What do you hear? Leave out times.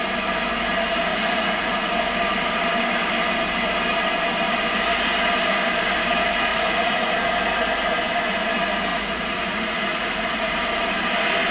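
Steam locomotive standing with steam hissing steadily.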